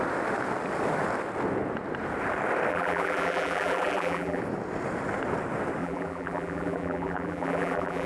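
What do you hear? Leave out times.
Wind rushing over a helmet-mounted camera's microphone during a ski descent, mixed with skis hissing over soft groomed corduroy snow.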